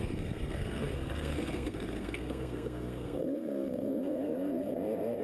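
KTM 200 XC-W single-cylinder two-stroke engine running hard under way, with wind rushing over the onboard microphone. About three and a half seconds in, the engine note starts wavering rapidly up and down.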